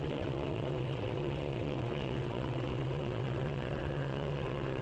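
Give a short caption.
Racing hydroplanes' engines running flat out on the course, a loud, steady drone with a strong low hum.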